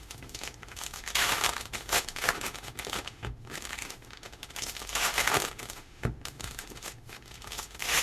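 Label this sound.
card pack wrapper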